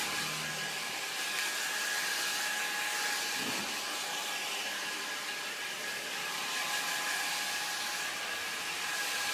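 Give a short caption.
Hand-held hair dryer blowing steadily, its airflow rush carrying a thin high motor whine and swelling and fading as it is moved.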